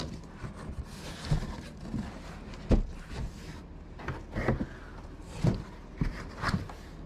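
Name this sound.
packaging handling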